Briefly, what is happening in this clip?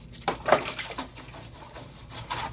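Scrubbing brush scrubbing wet soap scum off the outer bowl of a Fisher & Paykel Smart Drive washing machine, in quick scratchy back-and-forth strokes.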